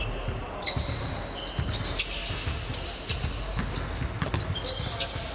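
Basketball dribbled repeatedly on a hardwood gym floor in a large hall, with short high squeaks of sneakers on the court scattered between the bounces.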